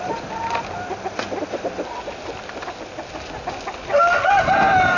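Chickens clucking quietly, then about four seconds in a rooster crows: one long call that wavers at first and then holds a steady pitch.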